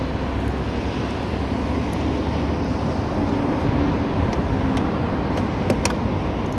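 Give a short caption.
Steady low outdoor rumble of traffic, with a few light, sharp clicks of a socket wrench on metal scattered through it.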